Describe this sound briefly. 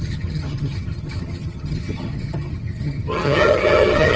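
Passenger coaches rolling past close by: a steady low rumble with wheel clicks over the rail joints.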